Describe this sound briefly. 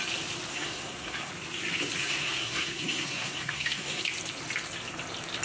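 Peeled whole potatoes going into hot oil in a kazan, bursting into loud, steady sizzling and crackling as they fry.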